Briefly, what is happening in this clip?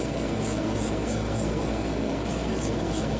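Graphite pencil scratching faintly across paper in quick, repeated sketching strokes.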